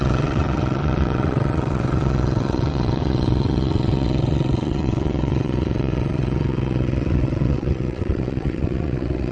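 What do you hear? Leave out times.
A motor running steadily, its hum holding one unchanging pitch throughout.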